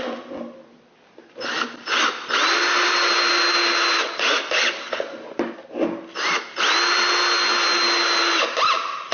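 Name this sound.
cordless drill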